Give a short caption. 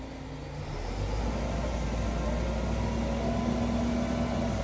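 Crane truck engine running steadily.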